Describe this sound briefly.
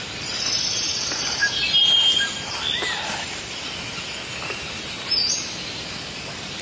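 Rainforest birds calling over a steady background of forest noise.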